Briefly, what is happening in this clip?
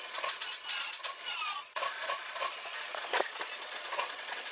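Fast-forwarded sheet-metal workshop noise, pitched up by the speed-up.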